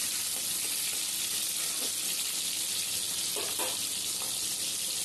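Tomato, capsicum and green chilli pieces sizzling steadily in hot oil in an aluminium kadai. A spatula knocks or scrapes against the pan a couple of times a little past the middle.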